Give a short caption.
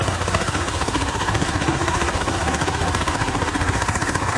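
VST Shakti 130 DI power tiller's single-cylinder diesel engine running steadily with a fast, even knock, its rotary tines churning soil.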